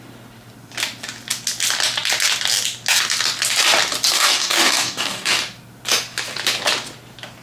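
Foil Pokémon booster pack wrapper crinkling and crackling as it is opened and handled. It starts about a second in, is loudest in the middle, and trails off into a few scattered crinkles near the end.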